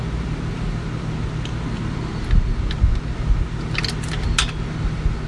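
Dull knocks and then a few sharp clicks about four seconds in, from hand work on parts in the open top end of a Detroit Diesel 6V92 engine, over a steady low background hum.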